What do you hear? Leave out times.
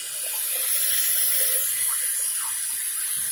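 Kitchen tap running steadily, water pouring into a stainless steel pot in the sink.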